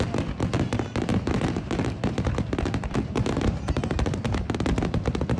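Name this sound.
fireworks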